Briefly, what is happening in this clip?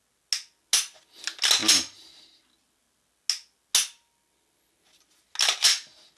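Glock 17 Gen4 pistol being reassembled and worked by hand: a dozen or so sharp metallic clicks and snaps at irregular intervals as the slide goes onto the frame and is cycled and the trigger is dry-fired, checking the pull and reset after a connector swap.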